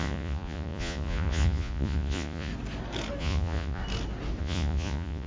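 Trigger spray bottle pumped over and over, each squeeze a short hissing squirt of cleaner onto vinyl boat fenders, about two or three squirts a second.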